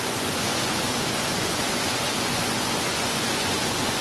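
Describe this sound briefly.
Wall saw cutting into a concrete wall: a loud, steady rushing noise that holds unchanged throughout.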